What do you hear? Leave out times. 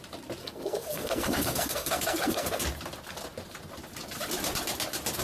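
Domestic tumbler pigeons cooing in a small enclosed loft.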